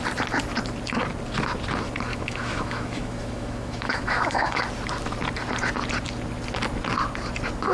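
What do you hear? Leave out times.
Chihuahua chewing a crisp, dried duck-joint treat: irregular crunches and cracks as the dried cartilage breaks between its teeth.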